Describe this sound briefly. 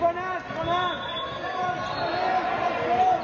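Volleyball play on an indoor court: many short squeaks from sneakers on the hall floor, a few sharp smacks of the ball being struck, and players' voices calling, all echoing in a large sports hall.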